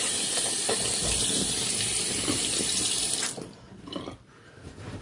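Bathroom sink tap running steadily, shut off about three and a half seconds in; a few faint small sounds follow.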